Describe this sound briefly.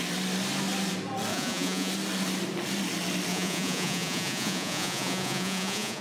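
Several V8 demolition derby car engines running loud together, revving as the cars push against one another.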